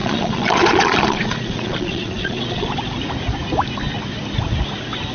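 Water splashing as a person wades waist-deep and gropes by hand in muddy shallow water: one louder splash about half a second in, then softer trickling and small drips.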